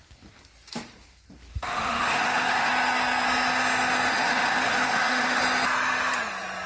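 Handheld hot-air heat gun switched on about one and a half seconds in, its fan running with a steady hum and a rush of air while it heats the end of a clear plastic hose to soften and stretch it. Near the end the hum drops to a lower pitch and the blower winds down.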